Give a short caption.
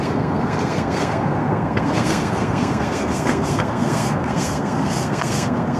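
Distant jet engine noise from a Boeing 737 MAX 8's CFM LEAP-1B engines at takeoff power on its takeoff roll, heard as a steady rushing sound.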